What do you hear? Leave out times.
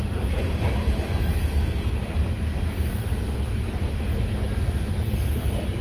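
Freight train of open-top hopper cars rolling past at close range: a steady rumble of steel wheels on the rails.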